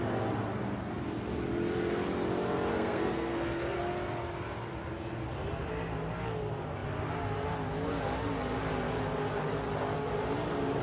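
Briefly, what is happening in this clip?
Dirt late model race cars' engines running hard around a dirt oval, the engine notes rising and falling as the cars go through the turns and down the straights.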